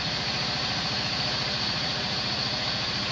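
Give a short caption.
Sawmill band saw running and cutting lengthwise through a wooden log slab.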